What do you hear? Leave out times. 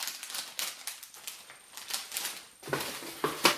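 A plastic bag of chips crinkling as it is handled and put down.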